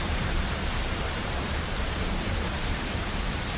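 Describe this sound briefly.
Steady rain falling through a thunderstorm, with thunder rolling low underneath.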